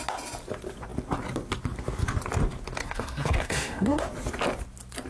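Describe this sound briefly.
Metal hand tools clinking and clattering as someone rummages through them for a screwdriver: irregular sharp knocks and rattles.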